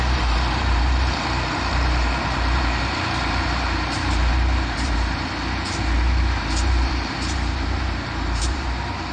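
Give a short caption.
Two coupled ALn diesel railcars pulling away, their engines giving a pulsing low throb that slowly fades as the train draws off.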